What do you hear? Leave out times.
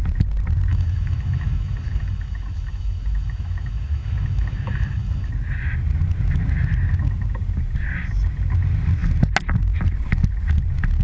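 Small fishing boat under way on the open ocean: a steady low rumble of motor and water.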